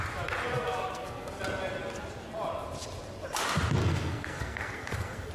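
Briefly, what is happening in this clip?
Badminton players' feet thudding on an indoor court floor.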